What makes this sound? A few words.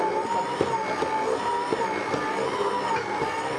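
stand mixer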